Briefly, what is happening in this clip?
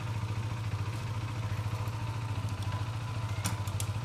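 Honda CBR150R's single-cylinder engine idling steadily.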